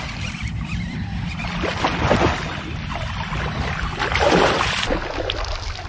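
A hooked bass splashing at the water's surface beside the boat as it is played in, a few splashes with the loudest about four seconds in. A steady low rumble of wind on the microphone runs underneath.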